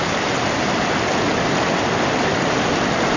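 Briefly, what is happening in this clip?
Shallow creek running over beach cobbles.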